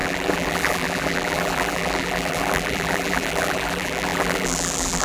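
Shallow river water flowing over rounded stones: a steady, even rushing and trickling. A steady high-pitched tone joins about four and a half seconds in.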